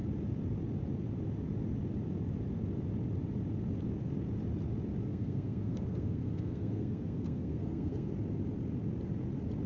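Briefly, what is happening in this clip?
Jet airliner cabin noise in flight: a steady, loud, low rush of engines and airflow.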